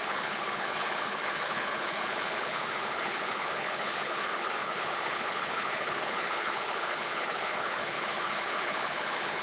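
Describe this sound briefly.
Kubota ER470 four-row combine harvester running, its engine and machinery giving a loud, even noise with a steady hum.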